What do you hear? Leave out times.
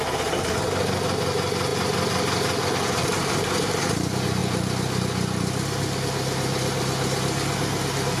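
Off-road truck's engine running at low speed under load as the truck crawls through a muddy, water-filled rut, with the tyres splashing through the water.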